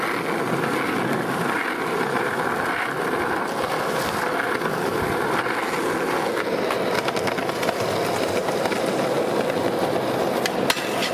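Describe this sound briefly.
Skateboard wheels rolling steadily on rough asphalt, with a few sharp clacks of the board.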